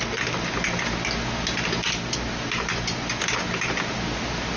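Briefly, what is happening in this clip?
Keystrokes on an Amiga computer keyboard, typed in short bursts with pauses between, over a steady low hum.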